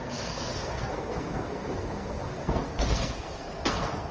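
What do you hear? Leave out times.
Ghost-train ride car rattling and rumbling along its rail track, with several sharp knocks as it runs.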